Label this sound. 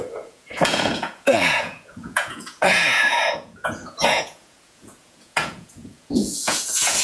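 grunting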